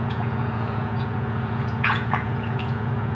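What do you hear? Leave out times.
Tap water running into a bathroom sink over a steady hum.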